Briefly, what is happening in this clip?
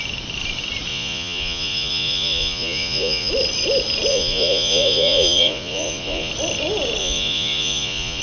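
Night insect chorus: crickets chirping in repeated phrases.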